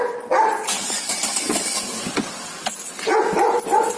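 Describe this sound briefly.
A dog barking repeatedly, in short separate barks with brief pauses between them.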